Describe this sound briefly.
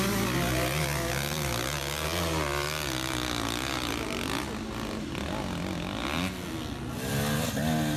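Off-road enduro motorcycle engines revving under load as riders climb a steep, rooty dirt slope, the pitch rising and falling with the throttle.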